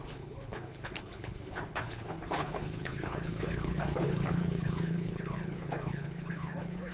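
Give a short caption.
Large building fire crackling and popping, with many sharp snaps throughout and people's voices in the background.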